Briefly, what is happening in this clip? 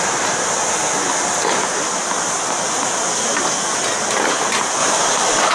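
Steady outdoor hiss with a few sharp, distant knocks of a tennis ball being struck and bouncing.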